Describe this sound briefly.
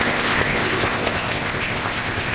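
Golf gallery applauding steadily, a dense patter of many hands clapping, greeting the player announced on the first tee.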